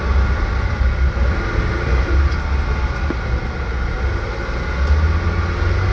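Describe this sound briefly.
Jeep Wrangler driving slowly over a dirt trail, its engine running with a low rumble and a steady whine.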